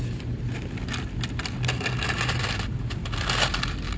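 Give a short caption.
Plastic cat-food packaging and bags crinkling and rustling in irregular bursts while being handled, over a low steady hum.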